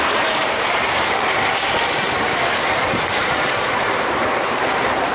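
Steady outdoor crowd ambience: a constant wash of distant voices and movement from many people on a busy open square, with a few faint clicks and knocks.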